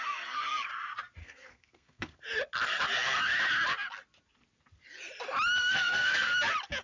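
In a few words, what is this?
laughter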